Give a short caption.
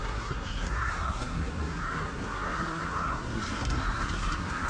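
Birds calling over and over, short wavering calls, over a steady low background rumble.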